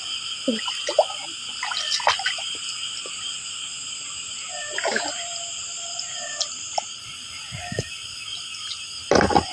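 Steady, high-pitched chorus of insects droning continuously, with a few brief splashes of water in a shallow stream, the loudest near the end.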